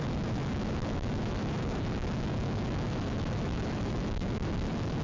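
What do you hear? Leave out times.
Loud wind rush buffeting the microphone at highway speed on a Yamaha R3, with the bike's parallel-twin engine droning steadily underneath.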